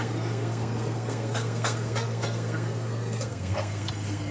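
A steady low hum, which drops slightly in pitch about three and a half seconds in, with several light clicks and taps from handling a bulb hydrometer and a metal can of battery liquid.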